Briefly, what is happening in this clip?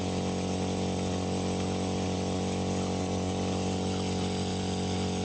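Small engine running steadily at a constant speed, a dense even drone.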